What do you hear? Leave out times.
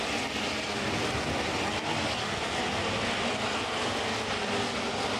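Several midget race cars running at racing speed around a dirt oval: a continuous loud engine blare, with the engine notes wavering as the cars pass.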